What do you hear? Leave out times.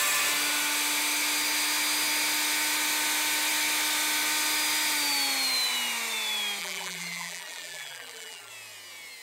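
Wood router spindle on a hobby CNC machine running at full speed with a steady whine.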